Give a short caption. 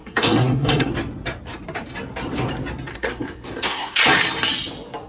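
Tin snips cutting sheet metal: a run of short, crisp snips with the sheet rattling and flexing.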